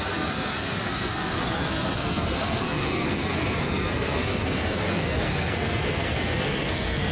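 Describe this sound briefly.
Steady rush of flowing river water and a small waterfall.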